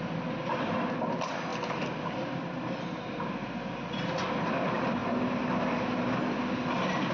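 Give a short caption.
Hydraulic excavator's diesel engine running hard with a steady hum, while its bucket scrapes and clatters through broken quarry rock, with repeated knocks of stone on steel.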